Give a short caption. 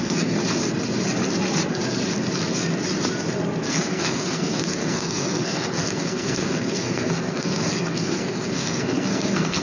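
A thin plastic shopping-bag strip crinkling and rustling continuously as it is handled and wound by hand into a ball of plastic yarn (plarn).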